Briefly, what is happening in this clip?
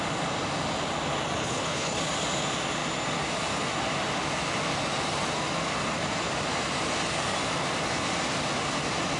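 Boeing 737-800's CFM56-7B turbofan engines running steadily, a constant even noise with faint steady tones and no change in level.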